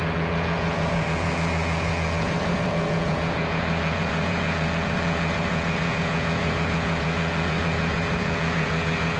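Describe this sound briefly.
Miniplane Top 80 single-cylinder two-stroke paramotor engine and propeller running at a steady throttle.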